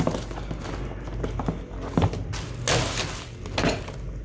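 A shrink-wrapped cardboard box being handled and laid down on a table: several soft knocks and rubbing noises, with two louder knocks about three and four seconds in.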